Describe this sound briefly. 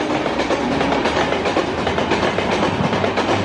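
Express passenger coaches rushing past at high speed close by: a steady roar of steel wheels on the rails with rapid clatter over the rail joints.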